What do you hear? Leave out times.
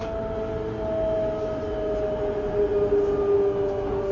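Hankyu 8000-series (8040-type) train's Toshiba GTO VVVF inverter and traction motors whining in several tones that slowly fall in pitch as the train slows under electric braking, heard close to the bogie over steady wheel and rail rumble. A few sharp clicks from the track come through.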